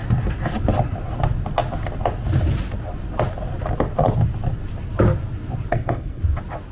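Irregular light clicks and taps of a small screwdriver and fingertips on a laptop's bottom case, while screws under its rubber feet are backed out and the feet are handled.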